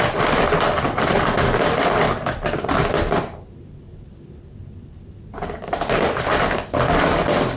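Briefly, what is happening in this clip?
Plastic felt-tip markers clattering and rattling against each other and a clear plastic bin as a hand rummages through the pile.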